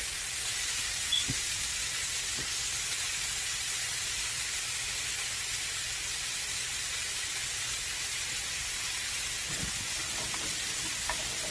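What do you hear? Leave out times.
Bone-in beef steak searing in a nonstick skillet: a steady sizzle, with a few sharp pops.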